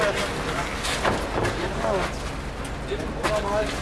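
Several men talking and calling out to one another in German while heaving a heavy wooden sculpture, with a couple of short knocks about a second in and near the end.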